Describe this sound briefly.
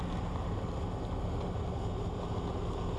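A small sailboat's engine running steadily under way, with a low, even hum and the rush of water along the hull.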